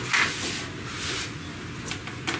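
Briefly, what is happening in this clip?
Scattered light clicks and knocks of a laptop and its small parts being handled.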